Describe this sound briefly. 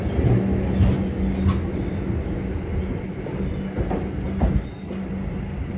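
Vande Bharat Express electric multiple unit moving slowly along the platform: a steady electrical hum over a low rolling rumble.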